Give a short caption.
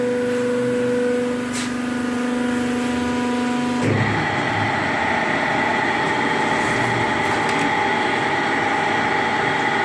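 Plastic injection moulding machine running with a steady mechanical hum.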